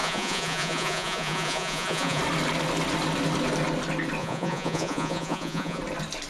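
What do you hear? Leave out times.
The push button of a concealed cistern clicks, and a Cesame wall-hung toilet bowl flushes.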